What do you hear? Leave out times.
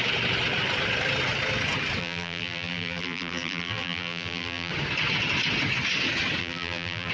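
Steady motor-traffic din with vehicle horns honking several times.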